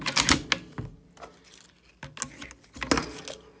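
Sharp clicks and knocks from a Beretta 1301 shotgun's action being handled by hand. A cluster of clicks comes in the first second, then more clicks a couple of seconds in, with the loudest knock about three seconds in.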